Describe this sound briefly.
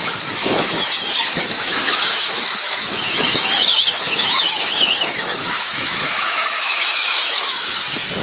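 Several radio-controlled 4WD off-road buggies racing around the track: a continuous, high-pitched whine mixed with the hiss of tyres.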